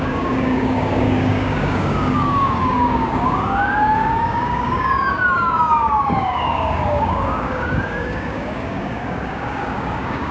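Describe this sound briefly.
Emergency vehicle siren wailing.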